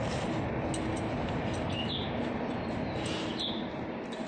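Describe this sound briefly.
Bhetki (barramundi) being cut against a boti, the fixed curved blade, with scattered clicks and scrapes as the blade goes through scaly skin and flesh.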